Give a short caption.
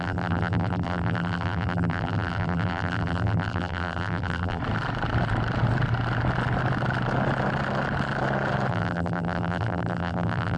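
BMW F800GS parallel-twin engine running on an off-road track, heard from a camera mounted on the bike, over a steady rush of wind and tyre noise on gravel.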